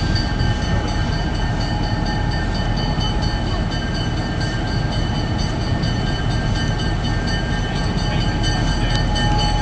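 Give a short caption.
A diesel locomotive, Swedish-built No. 244, running with steam locomotive 909 coupled behind, rolling slowly toward and past. The engine sound and train noise grow steadily louder as they approach.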